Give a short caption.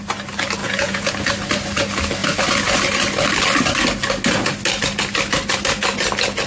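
Wire hand whisk beating eggs and sugar in a plastic mixing bowl.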